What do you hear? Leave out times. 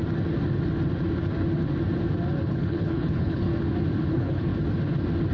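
Steady cabin noise of a jet airliner in cruise, the drone of the engines and airflow heard from inside the cabin, with a steady low hum running through it.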